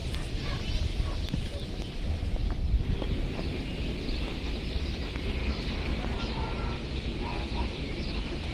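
Outdoor ambience: faint bird chirps scattered over a low, steady rumble, with a few small clicks.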